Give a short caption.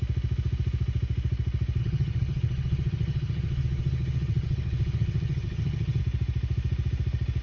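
A vehicle engine idling steadily close by, with a fast, even pulse and no change in speed.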